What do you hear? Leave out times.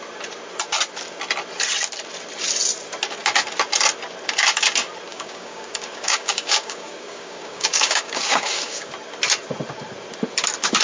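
Unpacking noises: a cardboard box, paper-pulp inserts, plastic wrap and blue shipping tape being handled and pulled off an inkjet printer, in irregular rustles and crackles with scattered sharp clicks and knocks.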